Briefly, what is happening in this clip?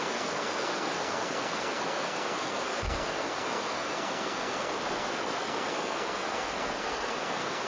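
Steady rushing of fast-flowing mountain stream water.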